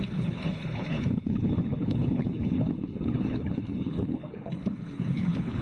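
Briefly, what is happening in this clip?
Underwater ambient sound from a diving camera's own microphone.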